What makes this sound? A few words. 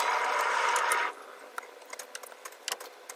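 touchscreen tapping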